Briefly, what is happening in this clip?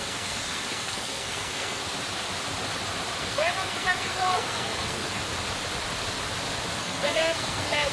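Steady, even rush of stream water spilling down a small rocky cascade into a pool.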